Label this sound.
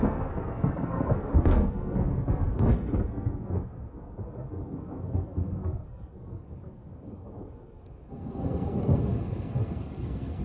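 thunderstorm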